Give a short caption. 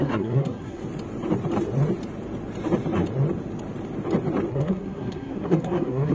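Indistinct voices of onlookers talking in short bursts over steady street and vehicle noise.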